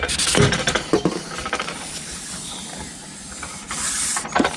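Handling noise from fishing tackle: a few sharp clicks and knocks, the loudest about half a second in, amid rustling, with a short hiss about four seconds in.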